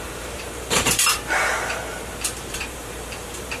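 A utensil knocking and scraping against a frying pan as raw eggs are spread over cooked greens and mushrooms. There are two sharp clinks about a second in, a short scrape, then a few light ticks.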